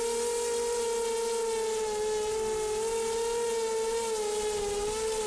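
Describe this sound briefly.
FPV multirotor drone's motors and propellers giving a steady, loud whine.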